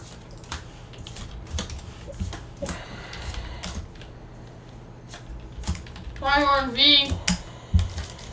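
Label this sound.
trading cards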